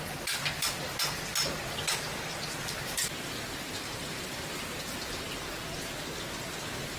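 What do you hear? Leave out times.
Irregular sharp knocks and clatters of a bamboo pole and hard objects striking ground and a concrete path, a few ringing briefly.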